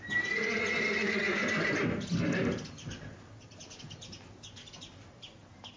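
An equine whinny, one loud call of about two and a half seconds starting a moment in, ending in a lower second part. Faint bird chirps around it.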